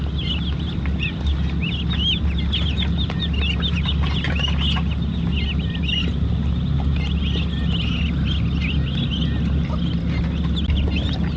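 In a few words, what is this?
duckling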